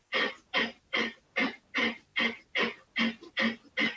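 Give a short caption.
Breath of fire.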